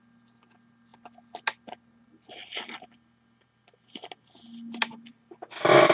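Small clicks, taps and brief plastic rustles as a trading card is handled and slid into a clear plastic sleeve, with a louder crinkle of the sleeve about five and a half seconds in. A faint steady hum sits underneath.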